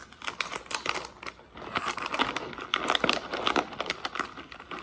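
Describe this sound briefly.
Small foil snack bag of Cheetos Flavor Shots crinkling as fingers dig in and pick chips out, with many small irregular crackles.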